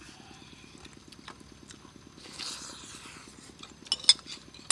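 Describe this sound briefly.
Spoons clinking and scraping on plates while rice and curry are eaten.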